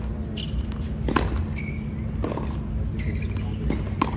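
Tennis balls being struck with racquets and bouncing in a practice rally: a string of sharp pops about a second apart over steady low background noise.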